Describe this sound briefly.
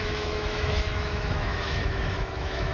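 Motorized hang glider's engine and propeller droning steadily overhead.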